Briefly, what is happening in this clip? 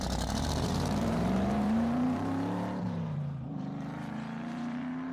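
An engine revving.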